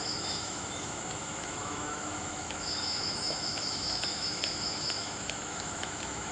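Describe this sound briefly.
Crickets trilling.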